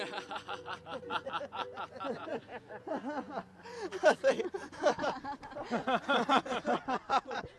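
Several people laughing heartily in a laughter yoga exercise, in quick overlapping ha-ha bursts that grow louder about three and a half seconds in.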